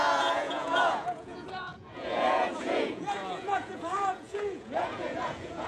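Crowd of street protesters shouting, many voices overlapping, loudest at the start and then coming in bursts.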